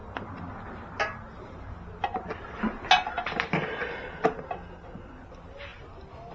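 Light clicks and clinks of hand tools and metal parts being handled while bolts are worked on a motorcycle, with most of the knocks bunched in the middle.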